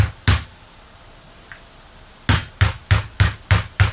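Tongue-and-groove pliers tapping lightly on a laptop's casing right at its USB port, to improve the port's poor contact so the connected hard drive is recognised. Two sharp taps, then after a pause of about two seconds a run of six at about three a second.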